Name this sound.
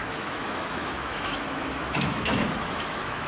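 door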